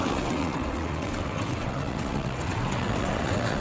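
Steady, loud rushing noise of wind on the microphone and tyres hissing on wet road from a bicycle being ridden in the rain, with a low rumble throughout.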